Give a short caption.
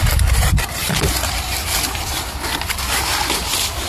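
A fruit-protection bag crinkling and rustling as it is handled by hand, with scattered clicks and crackles.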